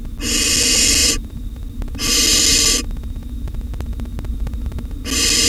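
Barn owl nestlings giving three harsh hissing calls, each just under a second long, with short pauses between them.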